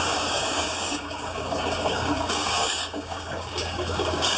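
Water from a hose nozzle spraying against the fins of a walk-in cooler's evaporator coil, rinsing the packed dirt from the coil down into its drain pan. The spray's hiss swells and eases in spells as the stream sweeps across the coil.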